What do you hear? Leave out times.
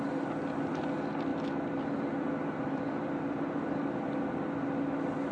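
Steady machine hum in a workshop, broken by edits into sections.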